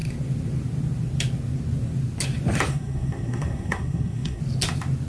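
About half a dozen light, irregular ticks as a weeding hook taps and presses on glitter vinyl and transfer tape on a table, over a low steady hum.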